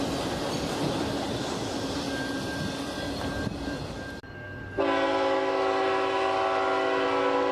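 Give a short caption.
Freight cars rolling past with steady wheel-and-rail noise and thin wheel squeal.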